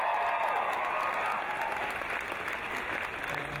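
Large audience applauding, loudest at first and gradually dying down, until a man's voice comes back in near the end.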